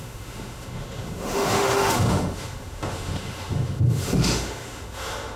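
A metal-legged school chair scraped out along the floor, then two knocks about four seconds in as someone sits down on it at the desk.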